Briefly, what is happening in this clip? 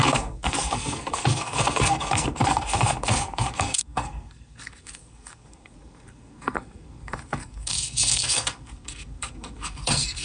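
Cardboard medicine boxes and a foil blister pack of tablets handled on a desk.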